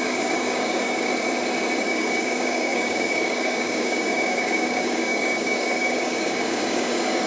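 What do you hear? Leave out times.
Electric blender running steadily at one constant pitch, mixing a thick shake of powder and water.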